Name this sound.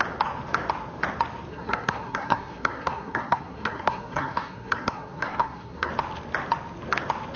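table tennis ball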